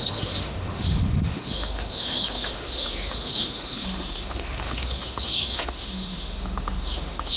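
Birds chirping steadily in the background, with a few sharp clicks of a spatula against a metal pot as boiled grape leaves are lifted out of the water.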